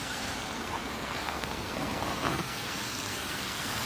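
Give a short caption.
A car passing close on a wet, slushy road.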